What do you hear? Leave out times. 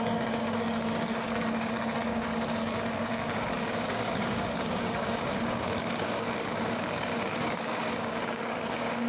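Turbocharged diesel pickup engine at full throttle, pulling a weight-transfer sled. The revs hold high and steady.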